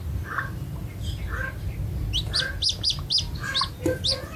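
Newly hatched chicken chick peeping: a quick run of high, falling peeps starting about two seconds in, then a few more near the end, over softer, lower chicken calls.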